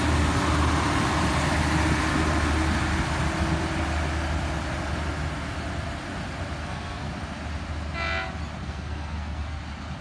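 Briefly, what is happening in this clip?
Two-car Adelaide 3100-class diesel railcar set pulling away and passing.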